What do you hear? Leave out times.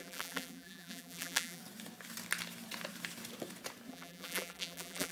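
Sheets of paper being folded and creased by hand: soft irregular crinkles and crackles.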